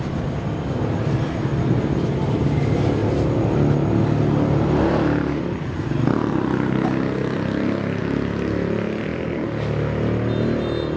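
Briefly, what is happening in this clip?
Road traffic.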